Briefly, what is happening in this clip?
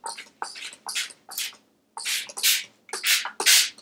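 Plastic trigger spray bottle spritzing water onto coffee filters.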